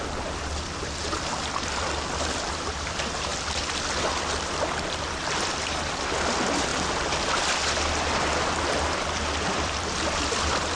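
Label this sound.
ship wash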